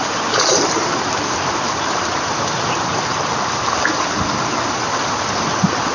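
Creek water flowing with a steady rush, with a brief rustle about half a second in.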